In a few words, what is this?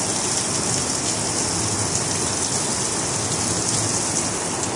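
rain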